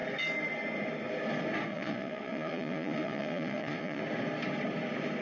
Sound effects > Vehicles
tram sounds emmanuel 12
23, line